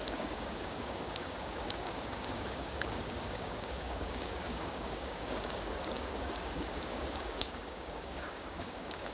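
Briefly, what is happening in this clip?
Steady rush of a shallow river running over stones, with a few scattered sharp clicks.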